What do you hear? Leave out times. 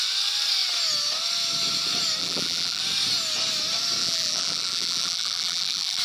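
Corded electric hand drill running continuously with a high whine, its pitch wavering up and down as the bit is pressed into the work.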